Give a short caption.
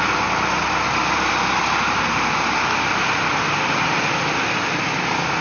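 Heavy diesel trucks running slowly over a railway level crossing one after another, engines pulling under load with passing traffic around them.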